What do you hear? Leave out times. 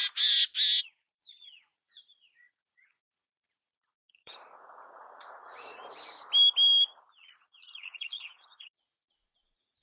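Mountain chickadee calling.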